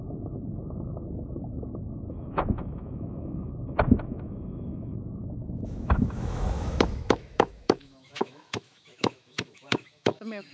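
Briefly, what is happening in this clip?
Stone pestle pounding chilies, black pepper and garlic in a stone mortar for curry paste.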